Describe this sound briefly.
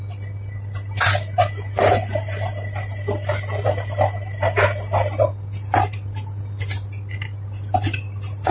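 Kitchen knife cutting peeled potatoes on a plastic cutting board.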